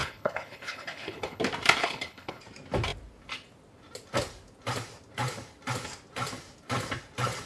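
Dry flour mix is tipped from a bowl into a stand mixer, then the stand mixer is pulsed on and off in short bursts, about two or three a second, its beater blade working a stiff cookie dough.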